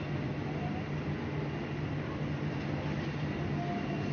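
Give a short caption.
Steady hum of city street traffic heard from high above.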